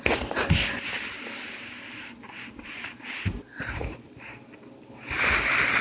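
Handling noise from a camera being moved and repositioned on carpet: soft thumps and rubbing, with a longer scraping rub near the end.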